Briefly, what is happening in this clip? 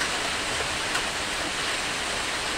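Steady rain falling on open water, an even hiss with a few faint drop ticks here and there.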